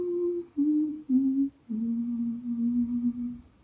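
A woman humming quietly to herself: a few held notes stepping down in pitch, the last one held longest, then she stops shortly before the end.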